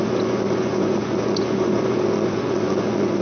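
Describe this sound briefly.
Steady low electrical or machine hum over an even hiss, with a few faint clicks.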